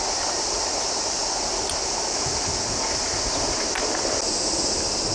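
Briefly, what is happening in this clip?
Steady high-pitched chirring of insects in the surrounding fields, with a few sharp clicks and some low rumbles.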